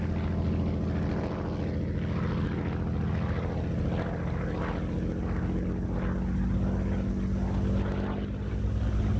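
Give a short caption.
Messerschmitt Bf 109 G-4's Daimler-Benz DB 605A inverted V12 engine running steadily as the fighter flies overhead. Its pitch drifts slightly and its level swells a little now and then.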